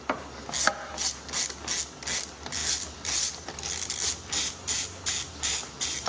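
Hand ratchet clicking in quick back-and-forth strokes, about two to three a second, as it backs out the Torx 50 seat belt anchor bolt. The clicking stops shortly before the end.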